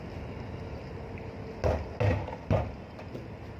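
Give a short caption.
A volleyball being played underarm against a house wall: sharp slaps of the ball off the forearms and the wall. Two faint ones come first.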